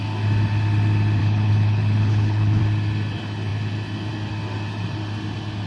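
Crane truck's diesel engine running steadily as it powers the lift of a mobile home, a constant low hum that eases slightly about halfway through.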